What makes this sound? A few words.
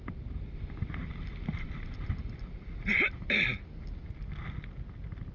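ATV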